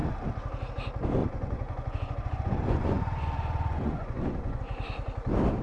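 Yamaha R15 V4's 155 cc single-cylinder engine running at low revs, its pulses steady throughout, as the bike crawls over muddy ground, with a few short rushes of noise over it.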